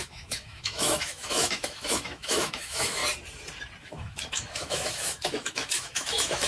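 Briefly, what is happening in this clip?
Two people eating: chewing and slurping rice noodles, with many small irregular clicks and crackles of mouth noises, chopsticks, and a spoon against the dishes.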